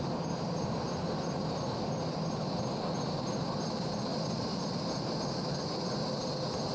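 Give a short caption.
Night insect chorus: crickets trilling steadily at several high pitches, one a fast, even pulse.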